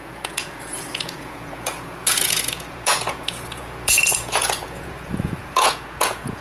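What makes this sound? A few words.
toys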